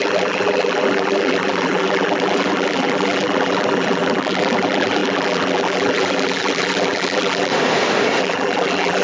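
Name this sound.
freight train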